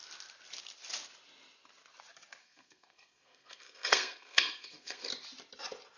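A small cardboard box being opened by hand, with its packaging scraped, rustled and crinkled in an irregular run of handling noises that is busiest about four seconds in.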